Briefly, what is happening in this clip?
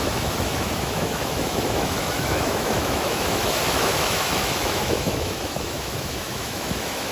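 Sea surf breaking and washing up the beach, a steady rushing noise with a low rumble underneath.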